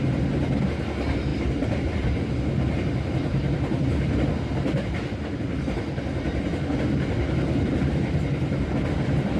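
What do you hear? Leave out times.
Passenger train running at speed, heard from inside the carriage: a steady low rumble of wheels on the rails, with a few scattered knocks.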